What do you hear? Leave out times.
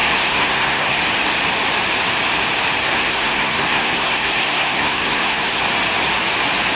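Shifen Waterfall, a wide curtain of water falling over rock ledges into its plunge pool, rushing with a steady, unbroken noise.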